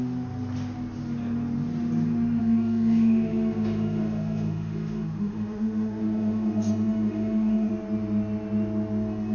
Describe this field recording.
singing in the Chromatico sculpture by lukas Kuhne